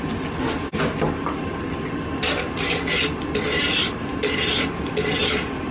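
Razor blade scraping along the painted edge of a wooden picture frame in quick repeated strokes, about two to three a second, chipping off the white paint to distress it; an awful sound. A couple of knocks come about a second in, before the strokes start.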